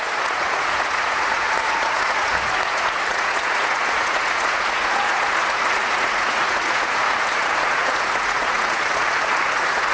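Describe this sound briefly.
Large audience applauding, a steady, even clapping that keeps up without a break.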